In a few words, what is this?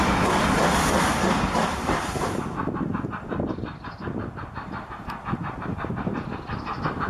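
steam locomotive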